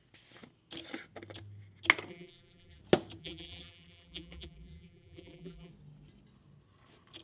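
A small screw-top jar being twisted open and handled on a workbench, with two sharp clacks about two and three seconds in as the jar and its lid are set down. Soft rubbing and rustling follow as a piece of leather is handled.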